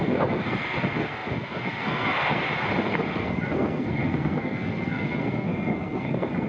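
Airbus A320's IAE V2500 turbofan engines running as the airliner rolls away down the runway, a steady rumble with a thin whine above it. Wind gusts buffet the microphone.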